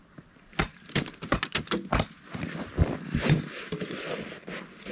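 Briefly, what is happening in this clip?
A hatchet chopping a frozen block on a wooden stump: a run of sharp cracks and knocks as the block shatters like glass instead of cutting, because it is so cold and has more water mixed in than usual.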